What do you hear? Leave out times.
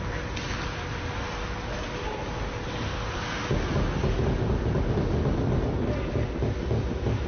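Indoor ice hockey rink during play.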